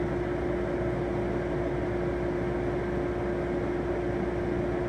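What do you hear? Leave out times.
Laser marking machine running as it etches a sheet-metal car part: a steady fan-like whir with one constant humming tone, unchanging throughout.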